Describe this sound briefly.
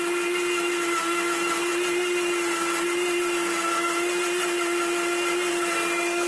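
Blendtec blender motor running, puréeing a cheeseburger in chocolate milk.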